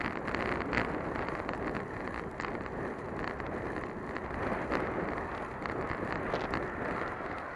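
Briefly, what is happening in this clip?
Riding noise on a bicycle: steady rolling and wind noise on the microphone, with a few slow swells.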